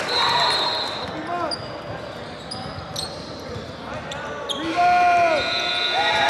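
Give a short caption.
Youth basketball game in a gym with a hardwood court: the ball bouncing on the floor, players and spectators calling out, all echoing in the hall.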